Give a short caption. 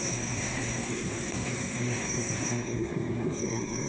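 Steady hum and whir of running machine-shop equipment and cooling fans, with a low hum under a hiss.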